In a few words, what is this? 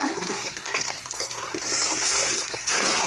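water splash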